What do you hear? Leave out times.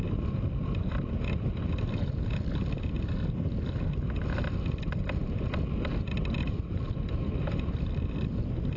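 Wind buffeting the glider-mounted camera's microphone in a strong crosswind as the hang glider is towed up and climbs.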